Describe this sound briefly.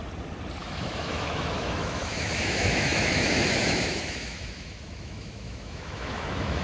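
Small sea waves breaking and washing up a sand beach.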